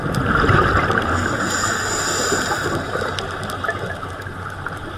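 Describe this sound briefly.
Scuba diver's regulator breathing underwater.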